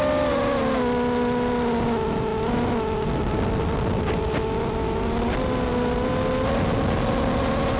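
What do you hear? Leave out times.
Racing quadcopter's Tiger brushless motors and propellers whining in flight, the pitch rising and falling with the throttle over a rushing noise.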